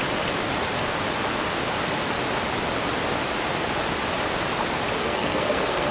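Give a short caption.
Steady underwater hiss from a diver's recording, with a scuba regulator breath.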